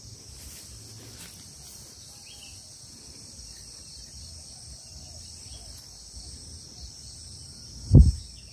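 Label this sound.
junglefowl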